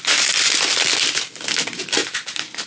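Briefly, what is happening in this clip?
Small plastic zip bags of diamond painting drills crinkling as they are handled and shuffled, in irregular bursts of crackling.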